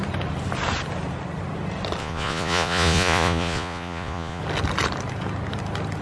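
Goat nibbling and crunching food off the ground in a few short bursts, the loudest about two and a half seconds in, over a steady low hum.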